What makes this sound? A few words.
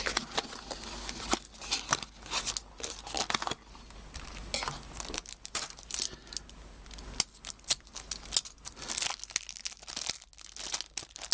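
plastic wrapping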